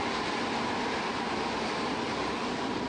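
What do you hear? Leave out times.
Keikyu electric train passing along the station platform.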